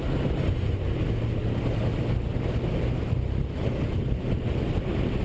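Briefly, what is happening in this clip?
Honda CB750's inline-four engine pulling the bike along the road, with heavy wind noise on the microphone.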